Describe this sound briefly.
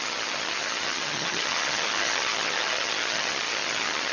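Hurricane-force wind and heavy wind-driven rain, a steady dense hiss.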